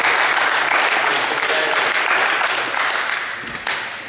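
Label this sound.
applause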